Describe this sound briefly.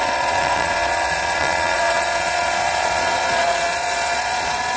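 80cc Wildcat PK80 two-stroke bicycle engine running under way.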